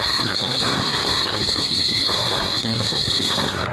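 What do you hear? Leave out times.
Strong gusty wind buffeting the microphone.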